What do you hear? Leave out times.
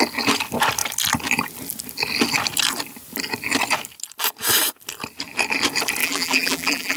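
Close-miked eating of spicy instant ramen with kimchi.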